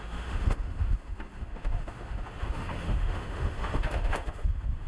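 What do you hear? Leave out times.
Dump truck tipping out a load of rock and dirt, its engine running under a heavy low rumble while rocks knock and tumble off the raised bed. Wind buffets the microphone.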